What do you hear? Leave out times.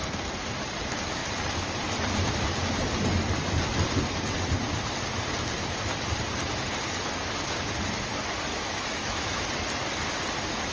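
Steady rain hissing without a break.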